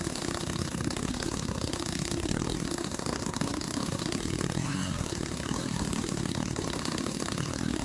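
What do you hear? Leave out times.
Pneumatic sand rammer running steadily, hammering moulding sand into a foundry flask to ram up the first layer of a mold.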